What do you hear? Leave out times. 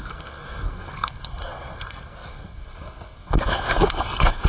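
Water splashing and knocking against the side of a boat as a large asp is held in the water for release.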